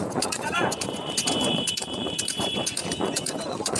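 Water buffalo's hooves striking the asphalt at a fast trot, a quick even clip-clop, as it pulls a cart. A short call is heard about half a second in, and a thin steady high tone sounds for a couple of seconds after it.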